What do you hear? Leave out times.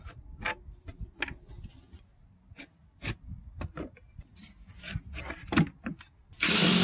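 Cordless impact driver driving screws into a wooden stool frame in four short bursts.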